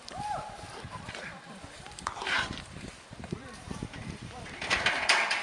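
Indistinct talking voices, with two short noisy bursts about two and a half and five seconds in.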